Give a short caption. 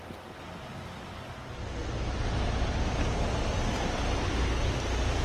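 Diesel engine of a Freightliner semi tractor, heard close up as the truck moves off across the lot.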